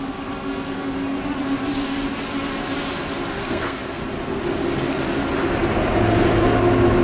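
Mini tricopter's three electric motors and propellers buzzing in flight, with a steady high whine that wavers slightly, growing louder toward the end.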